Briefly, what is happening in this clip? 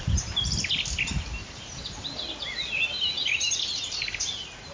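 Small birds chirping repeatedly in short high notes, with soft low thuds and handling noise now and then.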